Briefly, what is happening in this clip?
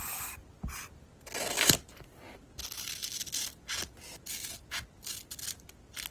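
A pen writing on paper close up, its nib making quick short scratching strokes.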